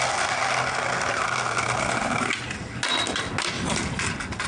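Skateboard wheels rolling on concrete, going quiet about two seconds in as the board leaves the ground. About half a second later come several sharp clacks as the board hits the pavement and clatters away from the rider.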